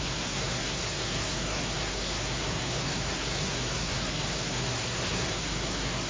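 Steady hiss with a low, steady hum underneath and nothing else: the empty soundtrack of a silent home-movie film transfer.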